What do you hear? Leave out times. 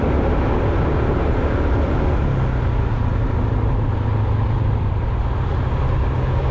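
Motor vehicle on the move: a steady engine hum with road and wind noise, the engine note shifting pitch a few times.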